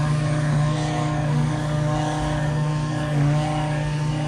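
A steady low machine hum with a few fainter higher tones over it, unchanging throughout.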